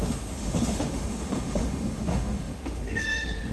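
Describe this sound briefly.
Irish Rail 8510 class DART electric train rolling past.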